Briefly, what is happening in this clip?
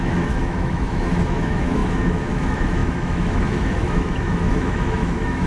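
Empty coal train rolling past, a steady rumble of steel wheels on the rails under the empty coal cars.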